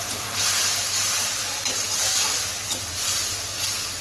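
Potato and eggplant pieces sizzling in oil and spice paste in a metal kadai while a metal spoon stirs and scrapes them, with a few sharp clinks of spoon on pan. This is the kosha stage: the spice paste is being fried down until the oil separates.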